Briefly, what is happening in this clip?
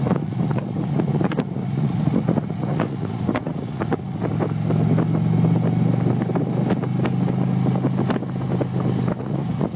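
Harley-Davidson Ultra Classic Limited's V-twin engine running at a steady road speed, heard from the saddle, with wind rushing over the microphone.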